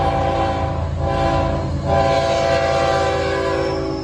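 Florida East Coast GE ES44C4 diesel locomotive's air horn sounding the grade-crossing signal. A long blast breaks off about a second in, a short blast follows, then a final long blast stops just before the end. The low rumble of the approaching diesel locomotives runs underneath.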